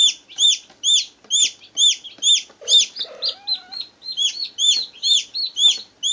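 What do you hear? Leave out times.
Baby chicks peeping.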